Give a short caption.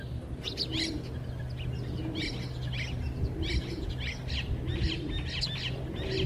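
A flock of small songbirds chirping.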